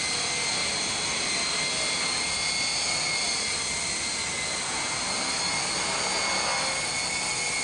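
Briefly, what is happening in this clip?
Art-Tech Falcon 3D electric RC helicopter running: a steady, high-pitched motor and gear whine with rotor noise.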